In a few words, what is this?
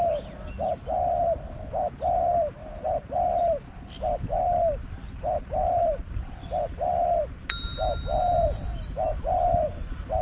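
dove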